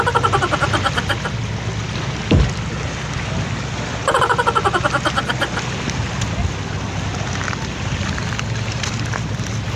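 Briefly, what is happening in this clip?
Small waves lapping and trickling over a pebble and rock shoreline, with a steady low background rumble.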